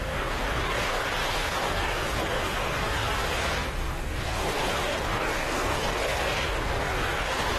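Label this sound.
ocean waves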